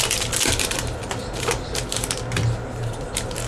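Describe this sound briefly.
Hockey trading cards being handled by hand.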